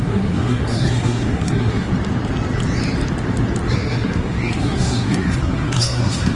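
Young rabbits munching fresh green leaves up close: a quick, irregular run of crisp crunching clicks from their chewing over a steady low rumble. Birds chirp briefly in the background.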